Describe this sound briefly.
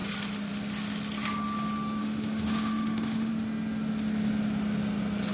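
John Deere 333G compact track loader's diesel engine running under load with a steady hum that wavers slightly in pitch, while its MH60C mulching head shreds brush in noisy surges. The loader's backup alarm beeps in three short spells.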